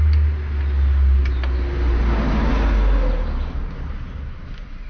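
A motor vehicle driving past: a low engine rumble that drops in pitch, under a rush that swells to a peak about two to three seconds in and then fades, cutting off abruptly at the end.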